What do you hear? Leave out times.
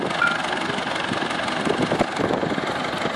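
Vintage tractor engine running steadily.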